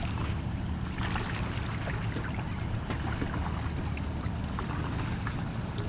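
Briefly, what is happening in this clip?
Steady low drone of a boat's engine.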